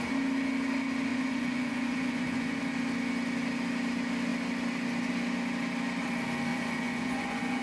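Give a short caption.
Accurpress CNC hydraulic press brake running, its hydraulic pump and motor humming steadily.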